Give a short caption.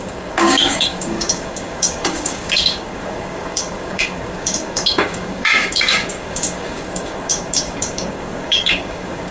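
Paneer cubes frying in oil in a metal wok, a steady sizzle, with a metal spatula clinking and scraping against the pan as they are turned and lifted out.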